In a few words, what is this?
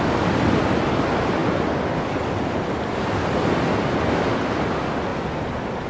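waves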